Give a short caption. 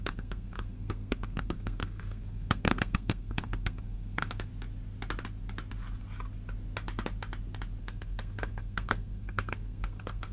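Close-miked fingers tapping and scratching on an object, an irregular run of sharp clicks that sometimes come in quick clusters, over a steady low hum.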